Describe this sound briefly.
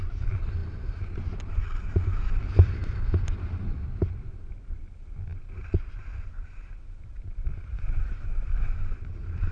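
Wind buffeting the microphone of a helmet camera while skiing downhill, over the hiss and scrape of Head skis on crusty snow. Scattered sharp clicks and knocks come from the skis hitting hard chunks.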